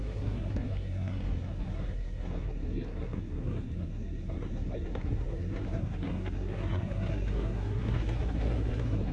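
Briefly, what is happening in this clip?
Motorcycle riding with heavy wind noise buffeting the mounted camera's microphone over the engine, whose note rises and falls slowly as the bike changes speed through the bends.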